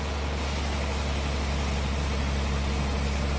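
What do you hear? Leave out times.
Large sawmill band saw machinery running steadily with a deep hum.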